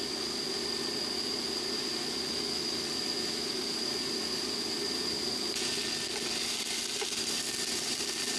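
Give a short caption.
Small fish frying in a non-stick frying pan.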